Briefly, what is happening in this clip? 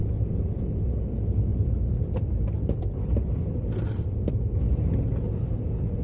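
Dump truck's diesel engine running, heard from inside the cab as a steady low rumble with a few short knocks and rattles.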